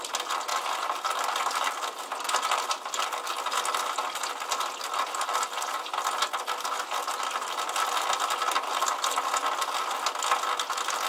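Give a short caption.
Water running out of a drainpipe and splashing onto wet pavement: a steady, dense patter of small splashes.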